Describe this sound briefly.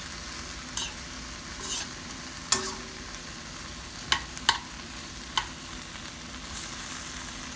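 Sliced sausage, onion and bell pepper sizzling in a wok, a steady frying hiss. About eight sharp clicks are scattered through it as the pieces are turned in the pan.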